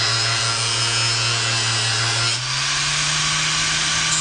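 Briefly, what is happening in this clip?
A handheld power tool spins a sanding disc against a pulley, grinding material off it.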